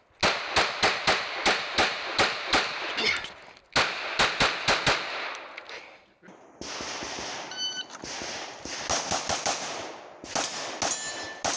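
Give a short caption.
Glock 19 9mm pistol fired rapidly in quick pairs and strings of shots, with short breaks between strings.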